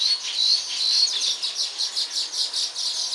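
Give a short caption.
Baya weavers chattering.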